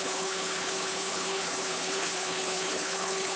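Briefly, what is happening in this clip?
Compact wheel loader's engine running at high revs while loading sawdust, with a steady whine.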